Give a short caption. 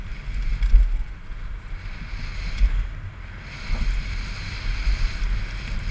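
Downhill mountain bike run on a gravel trail: wind buffeting the camera microphone as a low rumble, over tyres rolling and crunching on dirt and loose stones, with a few sharp knocks and rattles from the bike hitting bumps.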